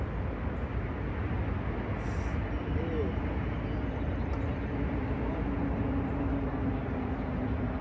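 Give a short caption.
Open-air ambience.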